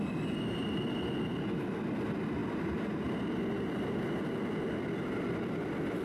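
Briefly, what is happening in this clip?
Freight train rolling past close by: a steady rumble and clatter of wheels on rail.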